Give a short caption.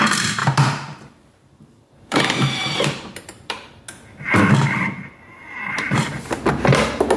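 Knocks and clatters of a bowl and the lid being handled on a Thermomix mixing bowl.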